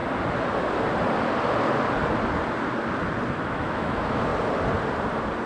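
Steady outdoor rushing noise at night, even and unbroken with slow gentle swells and no distinct events.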